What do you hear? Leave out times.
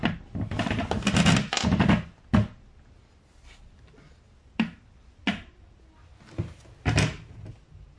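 Irregular clicks, taps and knocks of a screwdriver working the terminal screws on an electric cooker's connection block, with cable being handled. The clatter comes in bursts with short quiet gaps between them.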